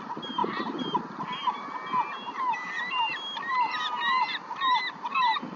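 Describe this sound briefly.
A flock of gulls calling.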